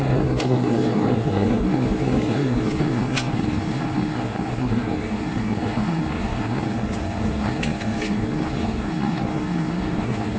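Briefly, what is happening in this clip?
Bombardier Q400's Pratt & Whitney PW150A turboprop engine running down after shutdown, heard from inside the cabin.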